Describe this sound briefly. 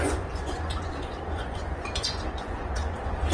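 Eating at a table: scattered light clicks of chopsticks against dishes over a low steady hum.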